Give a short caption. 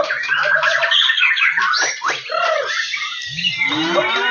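Several white-rumped shamas (Bornean murai batu) singing at once in hanging contest cages. Their songs make a loud, dense, overlapping stream of varied whistled phrases, quick chattering notes and glides.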